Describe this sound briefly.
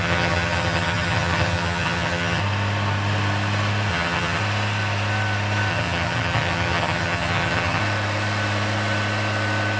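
Farm tractor's diesel engine running steadily under load while pulling a disc ridger through soil.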